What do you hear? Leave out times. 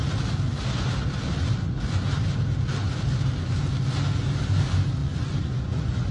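Tornado wind and heavy rain battering a car, heard from inside the cabin: a steady low rumble of wind with a hiss of rain on the windshield and body, and scattered sharp hits throughout.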